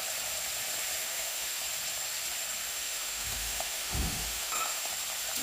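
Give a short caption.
Semolina sizzling as it fries in hot ghee in a black iron kadhai.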